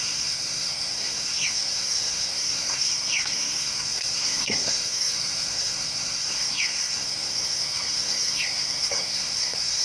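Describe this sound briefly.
A steady high-pitched insect drone.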